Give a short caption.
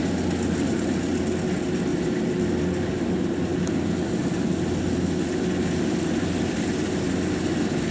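Kubota DC-93 rice combine harvester's diesel engine running steadily under load as the machine cuts and threshes rice, with the hum of its threshing drum and fan.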